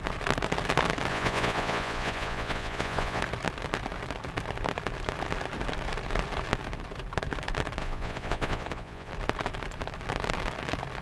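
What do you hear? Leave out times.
Rain falling on the flexible fabric of a tent roof: a dense, steady hiss made of countless individual drop taps that swells and eases, over a low steady rumble.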